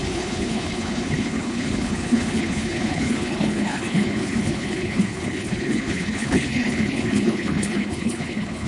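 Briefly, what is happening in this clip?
Diesel-hauled passenger train running past at close range.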